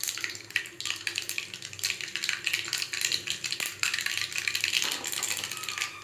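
Mustard seeds spluttering in hot oil: a dense, steady crackle of quick pops. It is the sign that the tempering oil is hot enough for the next spices.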